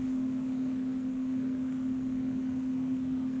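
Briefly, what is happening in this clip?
A steady hum on one pitch, with faint hiss behind it: room tone.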